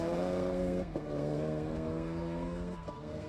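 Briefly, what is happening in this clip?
Renault Clio Rally5 rally car's engine run hard.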